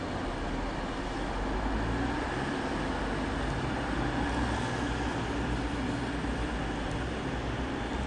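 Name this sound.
electric train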